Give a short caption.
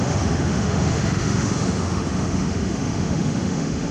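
Road traffic.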